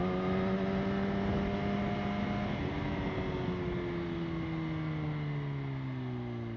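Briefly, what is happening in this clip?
BMW S1000RR's inline-four engine under way with wind rushing past.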